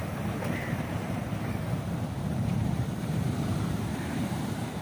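Storm waves breaking and washing over a rock seawall in a rough monsoon sea surge: a steady rushing surf that swells about two seconds in, with wind on the microphone.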